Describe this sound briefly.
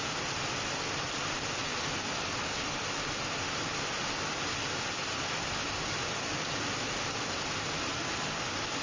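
Heavy rain falling on trees, leaves and a flat rooftop: a steady, unbroken hiss with no let-up.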